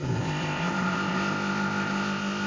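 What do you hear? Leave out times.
Zenoah Komatsu BC22 22cc two-stroke brush cutter engine running with a very crisp note.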